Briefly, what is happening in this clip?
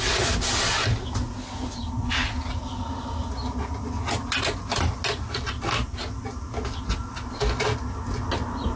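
Hands rubbing and pressing along the glued edge trim of a wooden record-deck plinth, with scattered small clicks and taps.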